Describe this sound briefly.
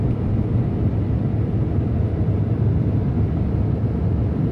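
Steady low rumble of a car's tyres and engine on a snow-covered road, heard from inside the cabin.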